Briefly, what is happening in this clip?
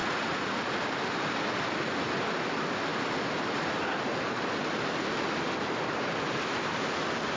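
A rocky stream rushing over a small cascade: loud, steady whitewater.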